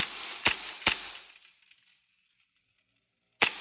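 HK USP airsoft pistol firing four shots: three in quick succession about half a second apart, then a single shot near the end. Each sharp crack trails off briefly.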